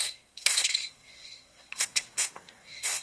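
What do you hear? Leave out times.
Aerosol can of white spray paint hissing.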